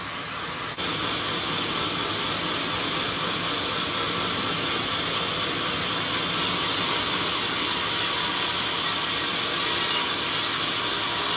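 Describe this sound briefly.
Horizontal band sawmill's blade sawing through old, very hard coconut-palm timber: a steady hissing rasp of the running saw.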